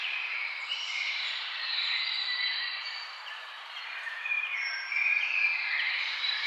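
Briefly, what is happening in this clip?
Many small birds chirping and singing at once in short, overlapping calls over a steady hiss.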